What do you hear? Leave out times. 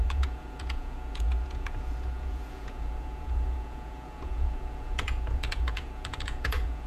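Typing on a computer keyboard in short, irregular runs of keystrokes with pauses between, over a steady faint hum.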